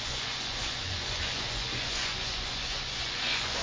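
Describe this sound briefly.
A handheld whiteboard eraser is scrubbed across a whiteboard in repeated strokes, wiping off marker writing.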